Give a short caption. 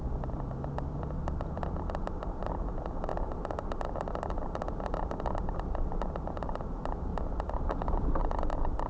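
A car driving slowly, a low engine and tyre rumble with many small clicks and crackles under the wheels.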